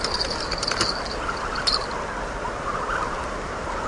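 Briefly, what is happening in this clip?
Steady rush of water spilling over a low river dam.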